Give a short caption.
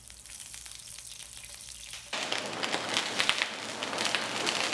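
Mushrooms sizzling and crackling in hot olive oil in a frying pan.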